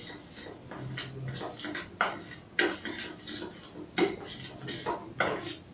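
A spoon stirring a thick poppy-seed and mustard spice paste in a small steel bowl, clicking and scraping against the metal in irregular strokes about once a second.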